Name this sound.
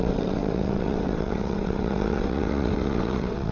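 motorcycle engine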